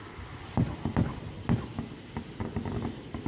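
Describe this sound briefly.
Aerial firework shells bursting: a steady run of irregular booms and cracks, sometimes several in quick succession.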